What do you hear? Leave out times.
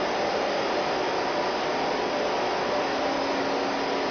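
Fish feed extrusion processing line running: a loud, steady machine drone with several held tones.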